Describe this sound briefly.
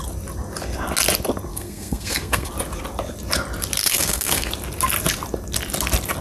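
Close-miked eating: chewing and mouth noises as rice and curry are eaten by hand, with fingers mixing the food on a steel plate.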